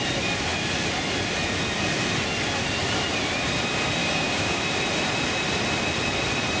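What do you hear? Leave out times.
Hukou Waterfall on the Yellow River: the steady rush of silt-laden water pouring over the falls and churning through the narrow gorge.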